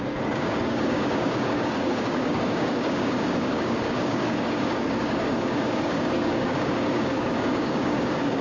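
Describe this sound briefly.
Vintage combine harvester's diesel engine and threshing machinery running steadily at work in wheat.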